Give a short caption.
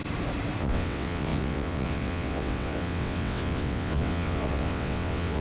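Wind buffeting a handheld camera's microphone, mixed with street traffic, while the camera is carried along at pace.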